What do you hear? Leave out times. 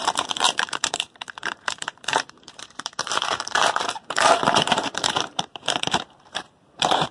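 Foil wrapper of a hockey card pack being torn open and crinkled in the hands.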